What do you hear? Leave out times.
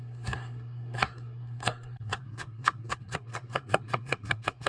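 Kitchen knife chopping a carrot on a cutting board.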